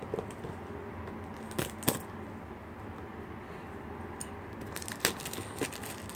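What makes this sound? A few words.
plastic wrap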